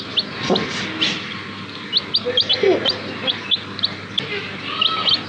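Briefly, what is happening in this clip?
Baby chicks peeping.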